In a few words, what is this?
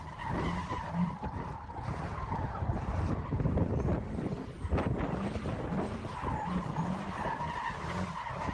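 car engine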